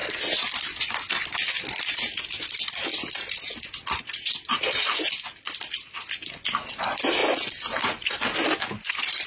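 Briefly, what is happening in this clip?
Small crisp snacks (green spinach mini twists) crunching as they are chewed, with small plastic snack packets crinkling as they are torn open. The crackling is dense and irregular, with no steady sound beneath it.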